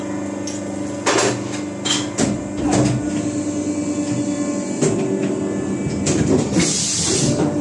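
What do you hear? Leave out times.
Automatic wire soldering machine running with a steady mechanical hum.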